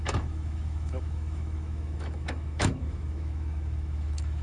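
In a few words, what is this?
car door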